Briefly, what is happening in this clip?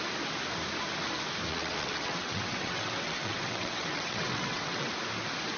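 A stream rushing over rocks and small cascades.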